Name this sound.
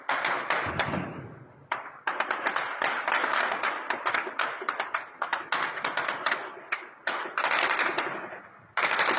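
gunfire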